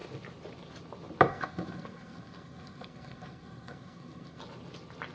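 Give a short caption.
Dishes and utensils being handled at a kitchen sink.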